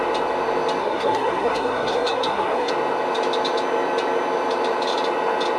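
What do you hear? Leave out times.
DCC sound decoder in a Hornby Class 59 model playing a recorded EMD 645 two-stroke diesel idling, heard through the model's small speaker as a steady engine drone. Faint irregular ticks sound over it.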